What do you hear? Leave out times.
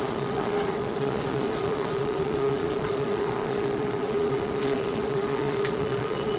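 MAN articulated trolleybus heard from inside while running, its electric drive giving a steady whine made of several tones at once.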